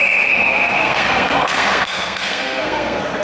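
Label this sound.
whistle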